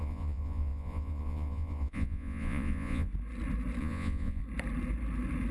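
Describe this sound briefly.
Steady wind rumble and wet-road tyre noise picked up by a GoPro in its waterproof case, mounted on a road bike racing in the rain.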